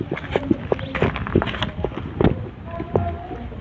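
Shuffling and handling noises with scattered light knocks, and one sharp knock about halfway through.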